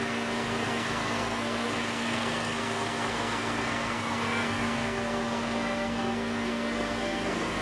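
An engine running steadily, giving an unbroken hum with a pulsing low rumble, under the murmur of a street crowd.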